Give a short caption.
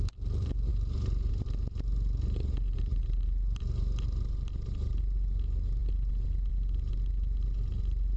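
Inflatable hovercraft running steadily at cruising speed over snow: its engine and fan make a loud steady rush.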